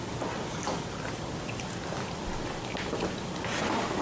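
Rubber spatula scooping whipped pie filling from a glass bowl and dropping it into pie crusts: faint soft clicks and squishes, a few more near the end.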